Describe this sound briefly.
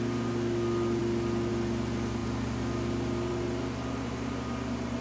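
Mensch vac truck's engine and vacuum unit running, just started to suck up manure.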